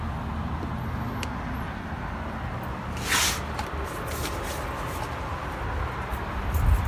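Low steady background rumble, with a short rushing noise about three seconds in and a low thump of handling noise near the end.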